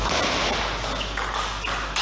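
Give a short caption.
Table tennis ball clicking off rubber-faced bats and bouncing on the table in a short rally over a steady low hum.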